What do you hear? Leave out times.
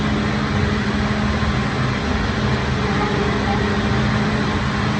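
Bakery machinery running: a steady motor hum with a constant low droning tone.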